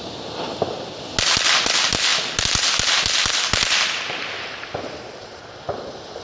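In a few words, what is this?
firework fountain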